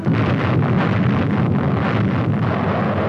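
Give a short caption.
Atomic bomb explosion.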